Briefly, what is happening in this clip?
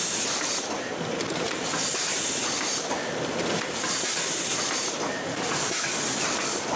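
Automated ice cream cup filling and lid-sealing line running: steady mechanical clatter with small clicks and a pneumatic hiss.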